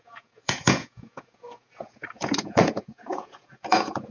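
Handling noise from an aluminium carry case and a plastic card holder: a few sharp clicks and knocks, the loudest about a second in, near three seconds and near four seconds, as the case's lid is swung open and a card is put inside, with light rustling between.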